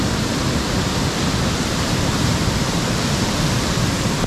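Waterfall rushing steadily close by, an even, loud hiss of falling water.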